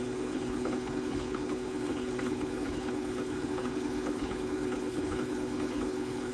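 Weedo ME40 3D printer running during a print: a steady hum with faint ticking.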